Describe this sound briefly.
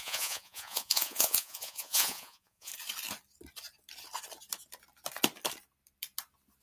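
Cardboard-backed plastic blister packaging being torn open by hand.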